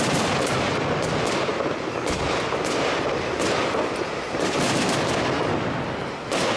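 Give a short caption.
Fireworks display.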